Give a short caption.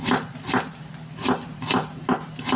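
Kitchen knife chopping chayote into cubes on a wooden cutting board.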